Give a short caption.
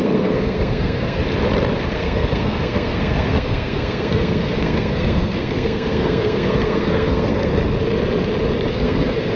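Riding an electric longboard: steady wind noise on the microphone over the continuous rumble of the board rolling on the road.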